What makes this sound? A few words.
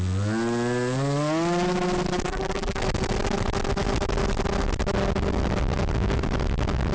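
electric motor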